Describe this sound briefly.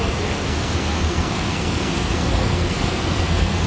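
Steady loud hiss of car-wash equipment running.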